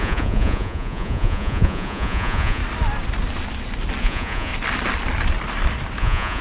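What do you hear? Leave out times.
Wind noise on the microphone of a mountain bike moving down a dirt singletrack, with a steady low rumble and the hiss of knobby tyres rolling over dirt.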